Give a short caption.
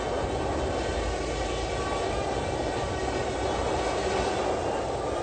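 A steady mechanical hum carrying a faint, slightly wavering high whine.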